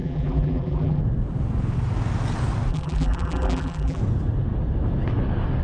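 Wind rushing over the microphone of a moving motorcycle, a steady low rumble throughout, swelling into a louder, hissier rush for about three seconds in the middle.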